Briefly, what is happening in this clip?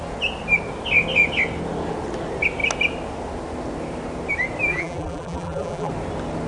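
Northern mockingbird singing.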